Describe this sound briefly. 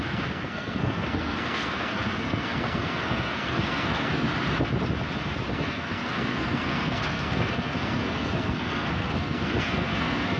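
Pakistan Railways Jaffer Express passenger train running along the track: steady wheel-on-rail rumble and clickety-clack of the coaches, heard from an open coach window.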